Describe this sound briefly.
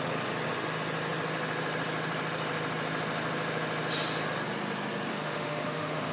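Detroit Diesel engine of a 1988 Trackmobile 95TM railcar mover running steadily as the machine drives.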